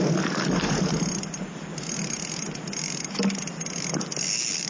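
Fishing reel clicking and buzzing in short runs as a hooked fish is played, the drag slipping and the gears ratcheting.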